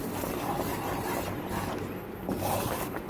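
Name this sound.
spoon stirring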